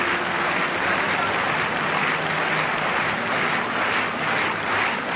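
Large stadium crowd applauding in a steady wash of clapping, which starts falling into a rhythmic clap of about two to three beats a second near the end.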